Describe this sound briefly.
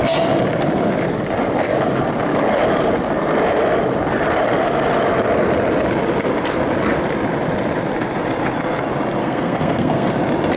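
Skateboard wheels rolling on asphalt: a steady, loud rumble, with a few sharp clacks of the board.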